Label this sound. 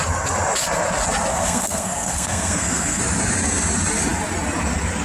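traffic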